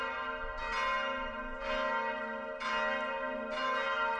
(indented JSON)
{
  "title": "Sv. Salvator church - Sv. Salvator",
  "date": "2015-06-14 10:30:00",
  "description": "Bells ringing at the end of Sunday morning Mass",
  "latitude": "50.09",
  "longitude": "14.42",
  "altitude": "204",
  "timezone": "Europe/Prague"
}